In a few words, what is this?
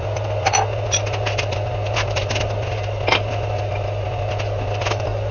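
metal parts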